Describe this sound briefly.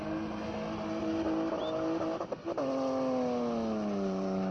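A drift car's engine is held at steady high revs while its tyres squeal as it slides.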